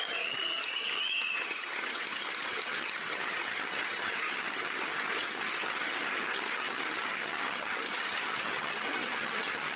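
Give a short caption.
Audience applauding steadily after a live band finishes.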